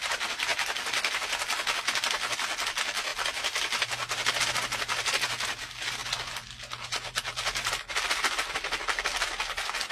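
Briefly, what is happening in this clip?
Plastic wrapper being crinkled close to the microphone.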